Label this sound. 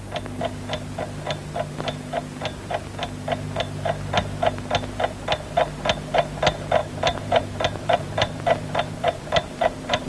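clock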